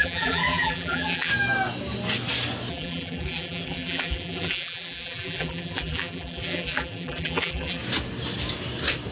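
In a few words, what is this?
rooster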